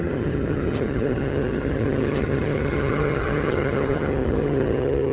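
Yamaha NMAX scooter's single-cylinder engine running while riding, with wind and road rush on the helmet mic. The engine pitch rises a little about three and a half seconds in, then eases again.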